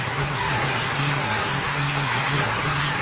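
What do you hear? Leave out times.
Steady background hiss with a low hum and a thin steady whine, unchanging, like a fan or electrical noise in a small room.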